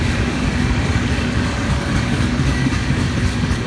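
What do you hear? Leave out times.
Diesel freight locomotive's multi-chime air horn sounding for a grade crossing in three blasts.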